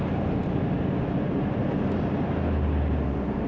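Steady road and engine noise heard inside the cabin of a moving car, with a low hum that swells for about a second near the end.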